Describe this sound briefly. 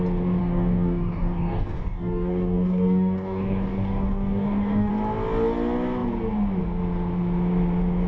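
Honda Integra Type R DC2's swapped-in K20 2.0-litre four-cylinder engine, heard from inside the cabin, pulling hard on track: its note climbs slowly under throttle and changes pitch abruptly several times at gear changes.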